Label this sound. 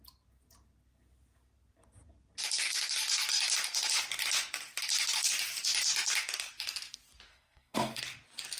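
spray can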